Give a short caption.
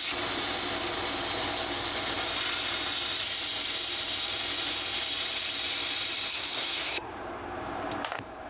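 Airbrush spraying paint through a mesh stencil onto a lure body.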